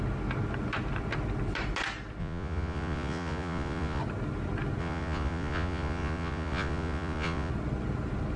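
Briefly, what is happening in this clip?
Art-supply packaging being handled.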